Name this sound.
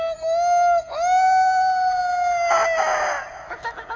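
rooster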